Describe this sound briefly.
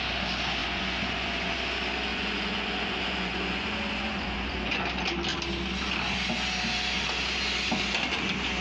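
JCB tracked excavator's diesel engine running steadily under hydraulic load as the bucket moves soil, with a few short knocks scattered through.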